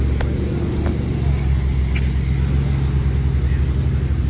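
A car engine idling steadily close by, with a fast, even low pulse.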